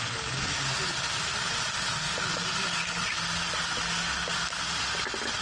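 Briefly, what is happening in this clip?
Vegetables sizzling as they are stir-fried in a hot steel wok, with a metal spatula scraping and clicking against the pan.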